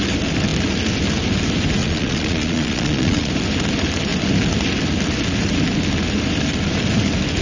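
Heavy rain falling on a moving car, with tyres hissing on the waterlogged road and the engine running underneath: a steady, unbroken roar heard from inside the cabin.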